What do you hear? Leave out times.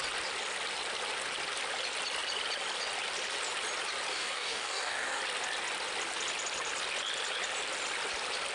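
Steady rushing of flowing water, like a stream.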